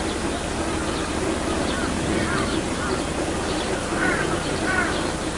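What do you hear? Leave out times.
Birds calling from the wooded riverbank: many short, quick chirping notes, coming in clusters. Beneath them runs a steady faint low hum.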